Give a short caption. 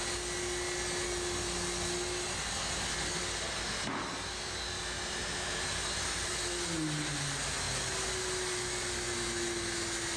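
Handle warehouse robot's hydraulic pump and drive motors whining over a steady hiss as it rolls and lifts boxes.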